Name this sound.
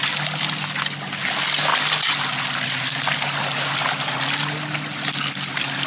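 aluminium foil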